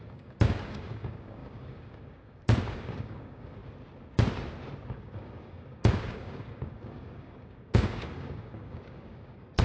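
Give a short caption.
Daytime fireworks.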